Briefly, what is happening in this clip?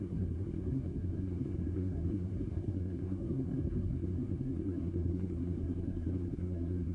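BMW S1000XR's inline-four engine idling steadily while the bike stands still.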